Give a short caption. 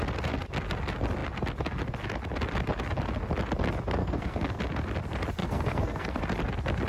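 Wind buffeting the microphone of a phone filming from a moving motorcycle: a loud, steady rush with the motorcycle's road and engine noise underneath.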